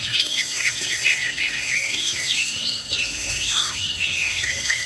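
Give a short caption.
Forest ambience: many birds chirping and trilling in quick overlapping calls, over a steady high insect drone that pulses evenly.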